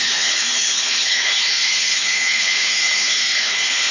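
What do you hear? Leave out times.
Makita track saw cutting along its guide rail through a sheet of plywood, the motor running steadily under load with a high whine over the rasp of the blade in the wood.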